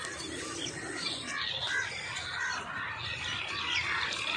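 Birds chirping and calling, a busy chorus of many short notes.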